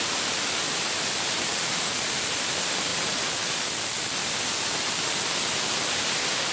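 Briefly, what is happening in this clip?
Ball bearing spun by a compressed-air jet at about 7 bar.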